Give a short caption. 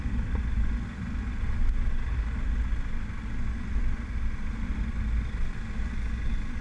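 Motorcycle engine running steadily as the bike is ridden along a street, with a heavy low rumble throughout.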